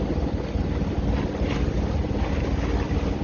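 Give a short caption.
Ohlson 8:8 sailing yacht under engine, its motor running at a steady pitch, with water washing along the hull in irregular slaps and wind buffeting the microphone.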